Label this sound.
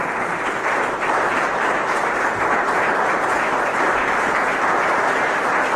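applause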